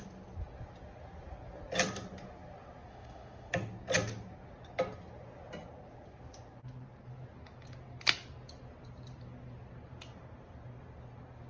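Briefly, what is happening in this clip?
Sharp metallic clicks and clinks of hand tools, clamp pliers and small fittings being picked up and worked, about seven at uneven intervals, while hose clamps go on a rubber fuel line.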